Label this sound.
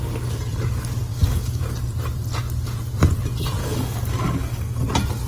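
marshmallows pouring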